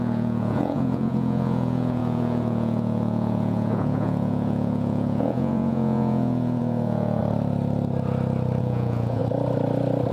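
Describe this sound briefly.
Motorcycle engine running under way, heard from on board the bike. Its pitch rises and falls through the first two thirds.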